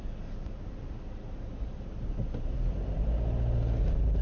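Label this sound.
car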